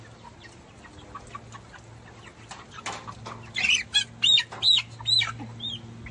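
Young chickens peeping and squawking as they are caught by hand: a run of short, arching high calls starting about three and a half seconds in, ending with one louder squawk near the end.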